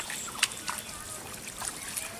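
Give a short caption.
Bare feet wading through ankle-deep water over grass, each step a short splash, at an uneven walking pace.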